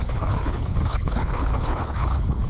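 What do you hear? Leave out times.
Downhill mountain bike ridden fast over a rough dirt trail: a constant wind rush on the GoPro microphone mixed with the bike's chatter and knocks.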